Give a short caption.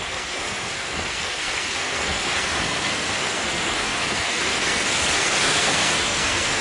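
Ocean surf breaking and washing up the beach, with wind buffeting the microphone.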